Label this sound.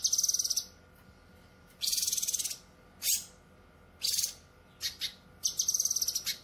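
leafbird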